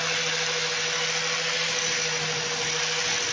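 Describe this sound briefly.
Angle grinder with an 80-grit flap disc running steadily, sanding down fiberglass body filler: a constant motor whine over the hiss of the abrasive on the filler.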